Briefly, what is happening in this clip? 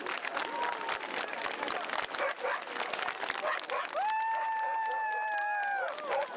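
Large outdoor crowd: a dense din of voices with many sharp claps and clicks.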